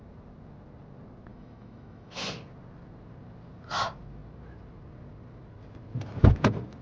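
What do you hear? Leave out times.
A car door opened with a quick run of clicks and knocks.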